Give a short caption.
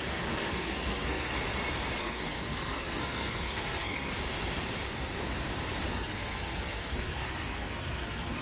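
Freight train of hopper wagons rolling past.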